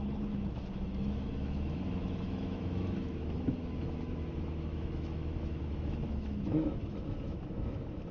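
Ambulance rolling slowly over a snowy, icy street, heard from inside the cab: steady engine and tyre noise, with a sharp click about three and a half seconds in and a short, louder noise about six and a half seconds in.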